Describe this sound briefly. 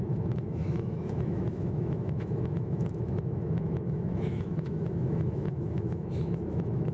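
Cabin noise inside a Boeing 737-900ER in flight, heard from a window seat: a steady, unchanging low rumble of the engines and the air rushing past the fuselage.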